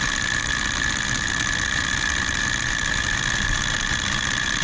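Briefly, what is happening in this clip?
Small alcohol-fired Stirling engine running steadily at speed, about 1,300 revolutions per minute, a fast even mechanical running sound with a steady high hum.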